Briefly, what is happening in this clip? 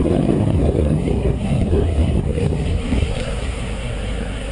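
A motorcycle riding at road speed: the engine runs under heavy wind noise on the mount-mounted camera's microphone.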